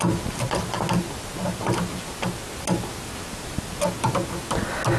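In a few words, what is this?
handling clicks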